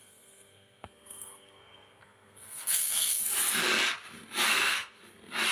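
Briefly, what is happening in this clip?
A metal utensil scraping thick frost off a freezer's walls in long rasping strokes, with many short crisp crunches in between as the frost is chewed.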